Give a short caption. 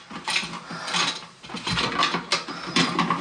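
Hands working insulated copper wires, a wire nut and a plastic wall switch and fan timer in an electrical wall box.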